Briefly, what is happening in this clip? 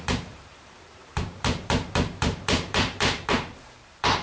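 Hammer tapping a nail into a plywood board.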